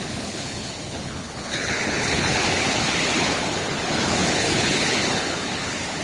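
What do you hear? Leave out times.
Small sea waves breaking and washing up a sandy shore.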